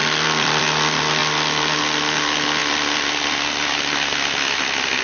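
Milwaukee M18 Fuel 2853-20 impact driver, fitted with a half-inch anvil, hammering a 5/8 by 8-inch lag bolt into a wooden stump under heavy load, a continuous rapid impacting that stops for an instant twice near the end.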